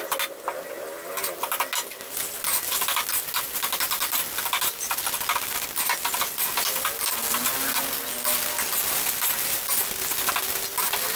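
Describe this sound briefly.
Metal spatula scraping and tapping against a stainless steel wok as fried rice is stirred and turned, in rapid, irregular clicks.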